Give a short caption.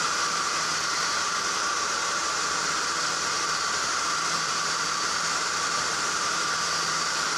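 Marquart MA-5 Charger biplane in cruise flight, heard from the open cockpit: a steady engine and propeller drone under loud wind rushing past.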